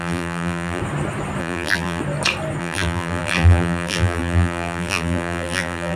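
Close-up eating sounds of a person chewing with the mouth: from about two seconds in, a series of sharp, irregular mouth clicks and smacks, roughly two a second, with a couple of soft thumps in between.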